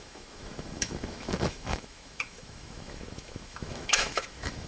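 Scattered light clicks, knocks and scrapes of a screwdriver and hands working at the distributor among the hoses and plug wires of an engine bay, with a cluster of louder knocks a little past a second in and again about four seconds in.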